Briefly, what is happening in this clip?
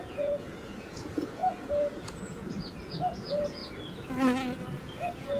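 Honey bees buzzing around an open hive.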